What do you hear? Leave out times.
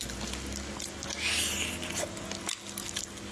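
Close-up eating of marinated raw shellfish in its shell: biting, chewing and squishing, heard as a stream of short wet clicks and cracks over a steady low hum.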